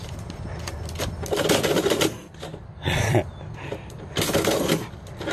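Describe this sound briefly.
Metal door mail-slot flap clacking and envelopes rustling, several times over, as letters are pushed in through the slot and shoved back out from the inside.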